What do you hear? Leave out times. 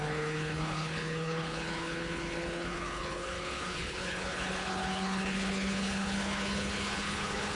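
Onboard sound of a B-Spec race car's four-cylinder engine at full throttle, its note climbing steadily.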